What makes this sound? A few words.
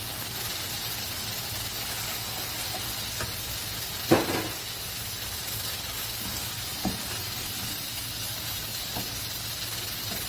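frying food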